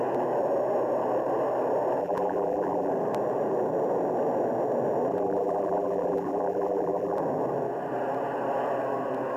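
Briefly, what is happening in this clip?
Grumman F-14A's twin Pratt & Whitney TF30 turbofans running at full thrust in afterburner as the jet takes off and climbs away, a steady loud rush of jet noise.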